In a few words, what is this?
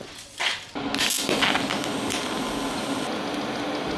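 TIG welding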